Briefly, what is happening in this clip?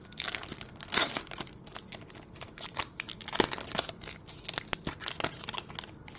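A foil Panini Prizm basketball card pack being crinkled and torn open by hand.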